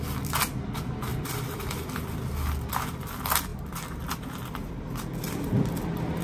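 Dry, crumbled instant ramen noodles crackling and crunching as a raw chicken piece is pressed and rolled in them on a plate, in irregular crisp scrapes, over a steady low hum.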